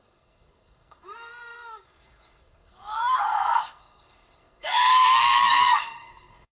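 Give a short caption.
Three drawn-out wordless cries from a voice, each louder than the last: a short steady one, one that rises in pitch.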